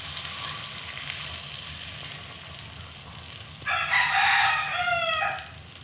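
A rooster crows once about three and a half seconds in: a single call of nearly two seconds that drops in pitch at the end. Behind it is a faint steady hiss.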